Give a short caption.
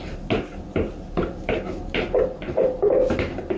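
A spatula scraping and knocking inside a mixing bowl as thick cold-process soap batter is scraped out into a loaf mould.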